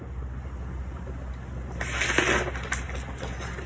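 Fresh lettuce leaves rustling and crinkling briefly about halfway through as a fried spring roll is wrapped in them by hand, with a small click near the end.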